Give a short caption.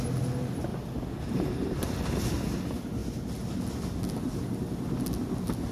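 Inside a city bus: the bus engine and running gear make a loud, rough, steady noise. The rider takes it for a tired, struggling engine.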